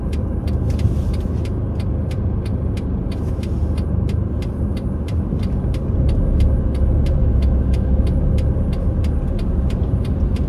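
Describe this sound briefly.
A car driving on a city street.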